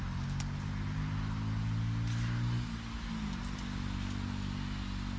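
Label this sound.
vehicle engine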